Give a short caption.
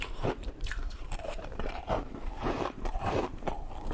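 Crushed ice dusted with matcha powder being crunched and chewed, close to a clip-on microphone: a dense, continuous run of crisp crunches.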